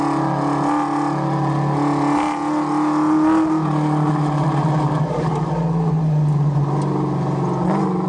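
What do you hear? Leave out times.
1969 Chevrolet Camaro's engine driven hard on an autocross course, heard from inside the car: it revs up on the throttle and falls back for the corners, over and over.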